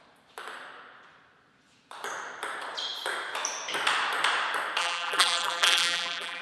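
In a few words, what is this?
table tennis ball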